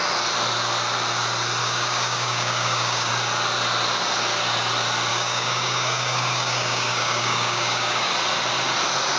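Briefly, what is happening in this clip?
6-inch random orbital air sander with dust-extraction hose running steadily across a solid surface countertop, an even whirring hiss over a low hum.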